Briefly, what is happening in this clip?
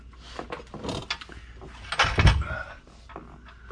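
Scrapes and knocks of a VW Beetle swing-axle transaxle being shifted into position on the car.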